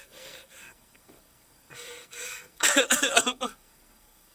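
A man drinking water from a plastic bottle with noisy gulping breaths, then a loud vocal gasp about two and a half seconds in, mimicking how little kids drink water. A sharp click sounds near the end.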